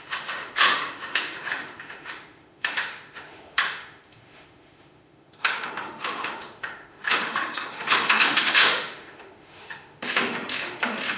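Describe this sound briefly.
Steel tow bar being fitted by hand to the bumper's mounting brackets.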